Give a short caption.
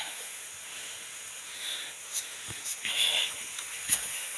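Small river running steadily, with scattered sharp clicks and rustles of handling close by.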